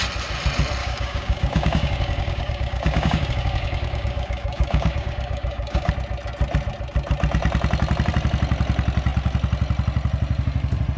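Sooraj 325 cc diesel motorcycle engine catching on its electric self-starter and then running with a steady, rapid chugging as the bike rides off.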